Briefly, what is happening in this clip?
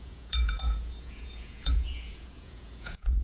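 A wire-mesh sieve clinking against the rim of a glass mixing bowl as it is set in place.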